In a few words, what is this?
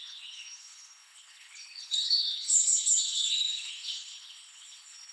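bird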